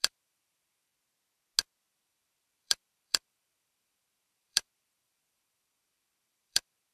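Six short, sharp clicks against dead silence, irregularly spaced with two close together near the middle, as a media-centre menu is clicked through.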